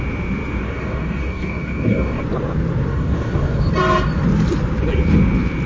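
A high-speed inspection train of the CR400AF type sounds one short horn toot about three and a half seconds in, over the low rumble of the train rolling slowly along the track.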